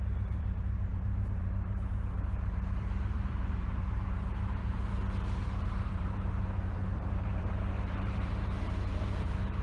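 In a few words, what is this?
engine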